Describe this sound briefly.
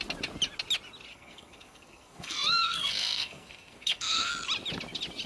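Northern lapwings calling over their nesting patch.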